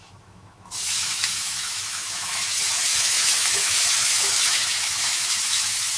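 Chopped onions hitting hot oil in a stainless steel frying pan: a sudden loud sizzle about a second in, then steady frying while a spatula stirs them, with a few light clicks against the pan.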